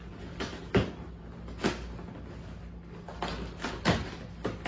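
Handling of a taped cardboard shipping package being wrestled open: about eight short knocks and scrapes, spaced unevenly.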